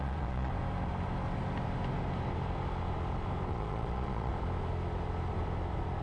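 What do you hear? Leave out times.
Motorbike engine and road noise heard from the rider's seat.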